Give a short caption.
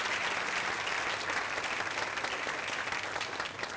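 Audience applauding.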